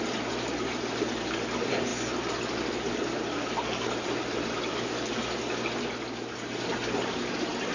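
Steady trickling and splashing of running water from a fish store's aquarium filters and overflows, over a low steady hum.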